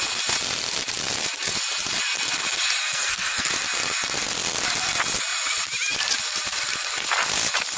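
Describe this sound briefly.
Hand socket ratchet clicking in uneven runs as the bolts holding a truck's crossbar are backed out.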